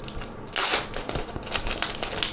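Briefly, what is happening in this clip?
Card packaging being opened by hand: rustling and crinkling.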